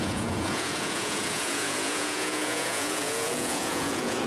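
Drag-racing muscle cars accelerating hard down the strip at full throttle, a loud continuous engine roar. The engine note climbs in pitch near the end.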